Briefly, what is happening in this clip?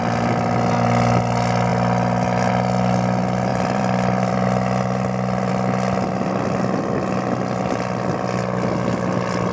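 Chamberlain Super 70's GM 3-71 two-stroke diesel engine running steadily at full throttle, labouring as it drags a weight-transfer pulling sled.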